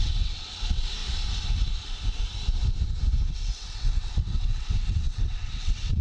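Steam train passing: a steady hiss of steam over a heavy, gusting rumble of wind buffeting the microphone.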